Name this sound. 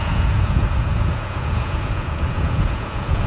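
vehicle engine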